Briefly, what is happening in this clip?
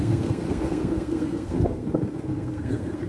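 Motorboat engine running steadily, heard on board.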